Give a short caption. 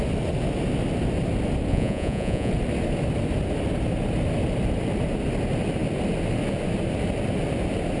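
Steady, loud rush of wind and propeller-engine noise inside a small jump plane flying with its door open, with wind buffeting the microphone.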